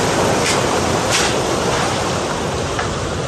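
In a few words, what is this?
river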